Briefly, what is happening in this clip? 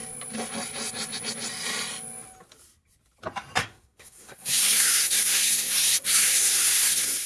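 Wood lathe running, its motor giving a low steady hum, while a turning tool scrapes and cuts the spinning workpiece. A few scrapes and knocks follow.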